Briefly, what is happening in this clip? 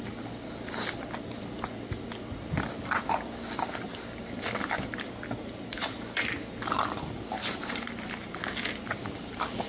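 A French bulldog chewing crunchy crackers, with irregular crunches and mouth sounds as it bites and chews.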